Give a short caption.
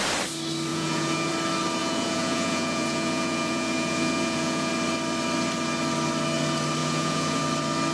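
Large main engine running steadily, a drone of several held tones.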